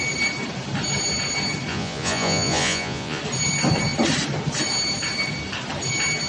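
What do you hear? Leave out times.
Three-knife book trimmer running.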